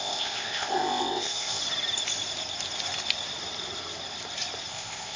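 Steady chorus of insects, several high-pitched, finely pulsing trills that run on without a break. A short spoken word comes about half a second in.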